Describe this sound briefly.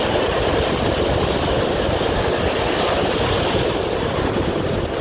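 Ocean surf breaking and washing up a sandy beach: a steady rushing wash of waves.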